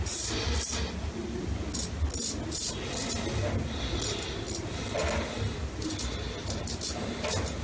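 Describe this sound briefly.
Custom 7/8 straight razor with an N690 steel blade scraping through lathered stubble on the jaw and neck.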